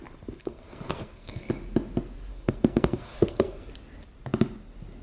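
Fingernails tapping and scratching on a cardboard advent calendar box as its lid is shut and the box is handled up close: irregular sharp clicks and taps, most frequent in the middle.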